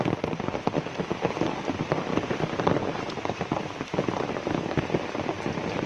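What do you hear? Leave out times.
Steady tropical rain falling on foliage and on a flooded dirt path, a dense, even hiss of countless drops splashing into the puddled water.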